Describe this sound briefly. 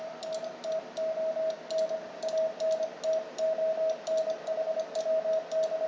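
Morse code (CW) from an HF amateur radio transceiver on the 17-metre band: a steady-pitched tone keyed on and off in dots and dashes over band static, with sharp clicks along with the keying.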